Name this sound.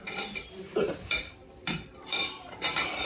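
candy cane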